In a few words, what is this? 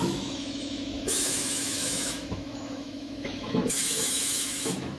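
bottling machine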